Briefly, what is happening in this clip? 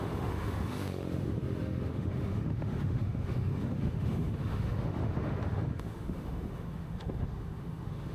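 Motorcycle engine running steadily while riding along the road, with wind and road noise.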